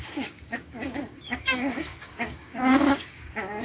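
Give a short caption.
Grey-headed swamphens calling: repeated short nasal honking calls from several birds.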